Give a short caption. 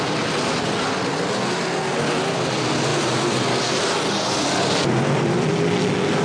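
Several IMCA Modified dirt-track race cars' V8 engines running hard in a pack, their pitches rising and falling as they race through the turns.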